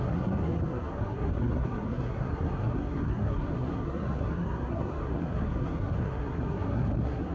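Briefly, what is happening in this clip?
Steady low road and wind noise from a vehicle driving along a paved road.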